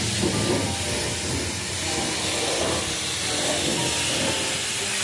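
Pressure-washer wand spraying a high-pressure water jet onto a pickup truck's wheel and tyre, a loud steady hiss.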